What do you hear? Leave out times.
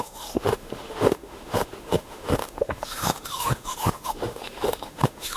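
Close-miked biting and chewing of large frost-covered ice chunks.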